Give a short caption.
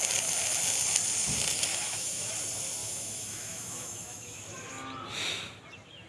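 Sheetali pranayama breathing.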